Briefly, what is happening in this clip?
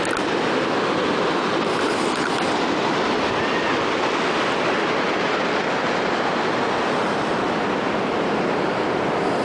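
Steady roar of ocean surf breaking along the shore below.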